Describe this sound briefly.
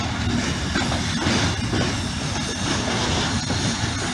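Freight train's hooded wagons rolling past close by: a steady rolling noise of steel wheels on rail, with repeated clacks as the wheels cross rail joints.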